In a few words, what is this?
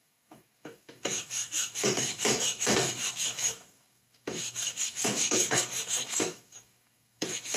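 sandpaper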